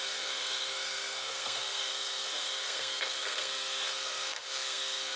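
Steady machine hum with many even overtones, holding one level throughout, with a few faint taps and a brief dip about four seconds in, while an abrasive pad scuffs a painted cabinet door by hand.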